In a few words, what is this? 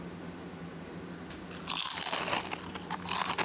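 crunching snack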